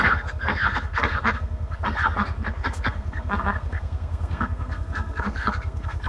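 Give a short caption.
Animal and bird calls in several cut-together segments. High chirping calls come first.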